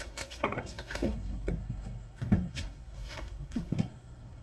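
Tarot cards being handled, with one drawn from the deck and laid down: faint scattered taps and clicks of card stock.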